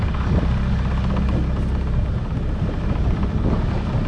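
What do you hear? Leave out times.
Small motorboat's engine running steadily under way, with the rush of water and air around the boat.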